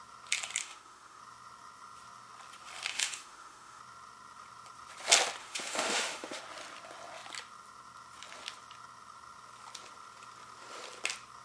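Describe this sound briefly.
A microwavable macaroni cup handled and its peel-off lid pulled back: scattered short clicks and crinkling rustles.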